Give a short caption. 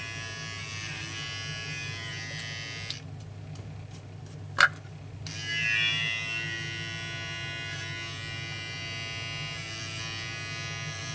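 Electric hair clippers running with a faint, steady buzz as they trim a Persian cat's fur.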